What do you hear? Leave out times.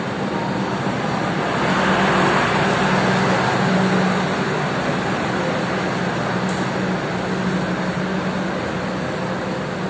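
Passenger train coaches rolling slowly through a station.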